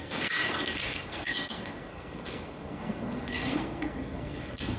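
Metal spoon stirring lime juice in a glass mug: a few faint, scattered clinks and scrapes against the glass.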